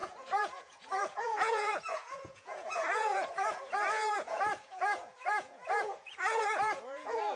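Several bear hounds barking treed, a fast run of short, overlapping barks: the sign that the dogs have the bear up the tree.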